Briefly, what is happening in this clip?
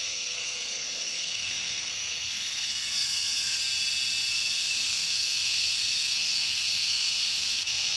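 Forest insects shrilling together in a continuous high-pitched chorus.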